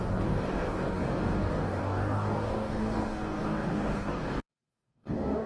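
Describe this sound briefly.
Yamaha motorcycle riding in slow traffic: the engine runs with steady wind and road noise on the rider's camera microphone, and a bus runs alongside.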